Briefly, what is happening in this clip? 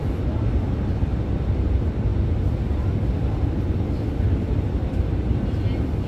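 Cabin noise of an Alstom MOVIA R151 metro train running on the East-West Line and drawing into a station.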